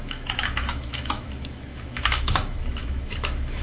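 Typing on a computer keyboard: a run of quick, irregular, fairly faint keystrokes.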